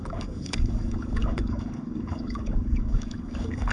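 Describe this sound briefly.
Water lapping and gurgling against jetty rocks under a low wind rumble, with a few sharp clicks from a spinning rod and reel being handled.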